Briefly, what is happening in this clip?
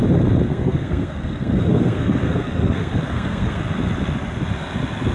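Kubota M6040SU tractor's diesel engine running steadily as it cultivates a flooded rice paddy, growing somewhat louder as it draws closer, with uneven wind rumble on the microphone.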